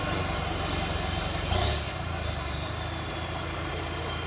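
Off-road 4x4 vehicle's engine running steadily at low revs, with a steady high-pitched tone over it. A brief louder burst comes a little under two seconds in.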